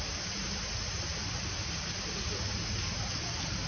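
Steady high-pitched drone of insects, unbroken, over an even low rumble.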